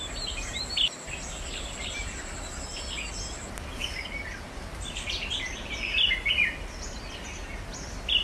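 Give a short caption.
Many small birds chirping and trilling over a steady low rumble.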